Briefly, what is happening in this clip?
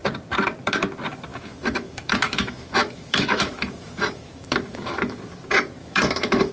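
Wing nut being turned by hand on a pipe clamp's bolt, tightening the fixture mount to the pipe.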